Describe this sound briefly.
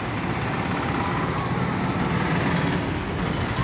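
Steady heavy rain on a wet road.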